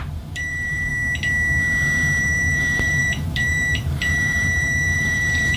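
The continuity beeper of a KAIWEETS HT-206D clamp meter sounds one steady, high, pure beep with overtones. It starts about half a second in, runs for about five seconds with three short breaks, and is on the low side for loudness.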